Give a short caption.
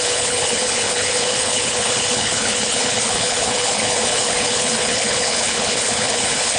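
Large band sawmill running with a steady high hiss and a constant hum underneath, unchanging throughout.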